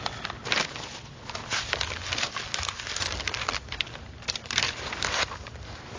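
Paper crinkling and rustling as it is handled, a run of irregular crackles that starts about half a second in.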